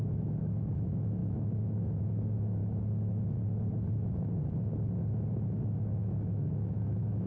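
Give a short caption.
Badland F3 ultralight's engine and propeller running steadily in cruise flight: a constant low drone, with wind rushing past the open airframe.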